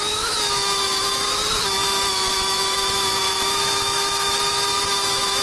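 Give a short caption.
FPV quadcopter's brushless motors and propellers whining loudly, heard from the drone's own onboard camera over a rush of air.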